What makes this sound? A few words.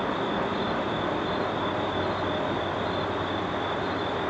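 cricket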